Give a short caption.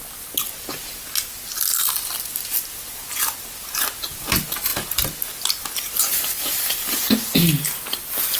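Close-up crunching and chewing of crispy fried chicken wings.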